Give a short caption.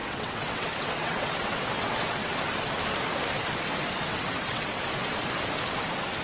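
Steady rain falling: an even hiss flecked with many small drop taps, holding at one level throughout.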